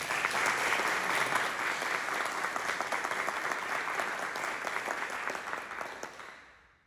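A group of people applauding: clapping that breaks out suddenly right after a speaker's closing thanks, holds steady, then dies away about six and a half seconds in.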